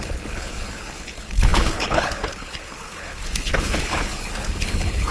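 Downhill mountain bike rolling down a rough, steep trail: tyre noise over dirt and rocks with knocks and rattles from the bike, rising to a louder rush about one and a half seconds in.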